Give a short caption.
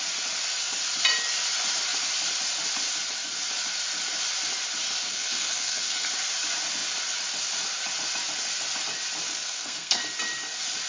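Ground onion-tomato masala paste sizzling in oil in a nonstick pot as it is stirred and scraped with a spatula, with a few light clicks of the spatula against the pot. The sizzle slowly dies down.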